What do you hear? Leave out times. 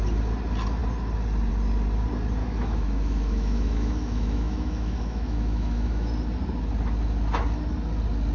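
Volvo crawler excavator's diesel engine running close by, a steady deep rumble, with a few sharp knocks spread through.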